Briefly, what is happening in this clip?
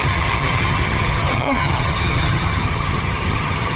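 Creek water rushing steadily over rocks.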